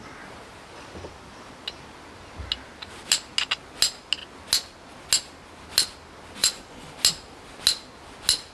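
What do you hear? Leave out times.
Steel fire striker struck repeatedly against flint, throwing sparks onto a tinder bundle of dead fireweed.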